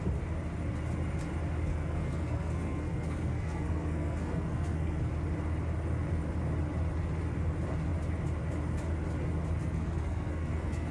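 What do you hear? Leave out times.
Inside a passenger coach of an Intercity Express Train running at speed: a steady low rumble of wheels and running gear.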